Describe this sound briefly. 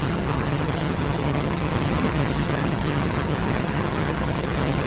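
Sea surf washing and breaking over shoreline rocks, with wind on the microphone: a steady rushing noise.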